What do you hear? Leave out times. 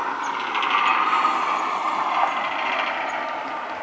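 A Class 08 diesel shunter's engine sound played by a model locomotive's DCC sound decoder through its small on-board speaker, running steadily as the OO-gauge model moves along the track. The sound is thin, with little bass.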